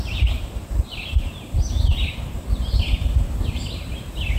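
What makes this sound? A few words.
chirping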